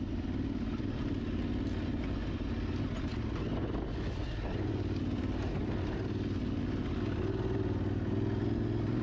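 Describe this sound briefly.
Adventure motorcycle engine running steadily at low road speed under light throttle, its pitch rising and falling a little as the rider eases on and off.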